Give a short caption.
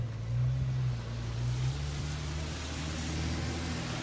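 A motor vehicle passing on a wet road.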